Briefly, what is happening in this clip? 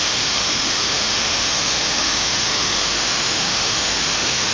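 Cutting torch on an orbital pipe-cutting carriage cutting through a 10-inch steel pipe.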